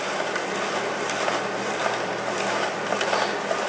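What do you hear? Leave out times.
Hand-cranked plastic spiral vegetable slicer cutting a zucchini into spaghetti strands.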